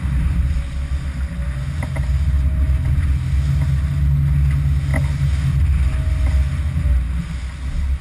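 Small aluminium boat underway through choppy water in strong wind, heard from a bow-mounted camera: a heavy, steady low rumble of wind buffeting the microphone over the run of the hull and spray, with a few sharp knocks as the bow hits the chop.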